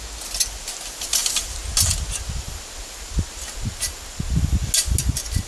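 Small clinks and rattles of outdoor gear being handled at a backpack, with rustling and low handling bumps that grow in the second half. One sharp click about four and a half seconds in is the loudest sound.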